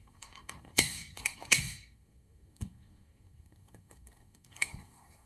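Trigger clicks of a long-nosed utility lighter being sparked: a quick run of clicks with two loud snaps about a second in, then a few fainter single clicks near the end.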